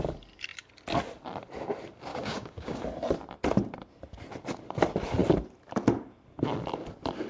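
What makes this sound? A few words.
handling noise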